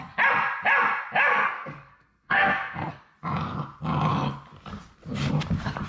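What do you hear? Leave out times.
Labrador retriever puppies barking and growling in play: a rapid run of short barks and growls, broken by a few brief pauses.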